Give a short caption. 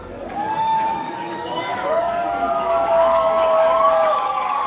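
A concert audience cheering.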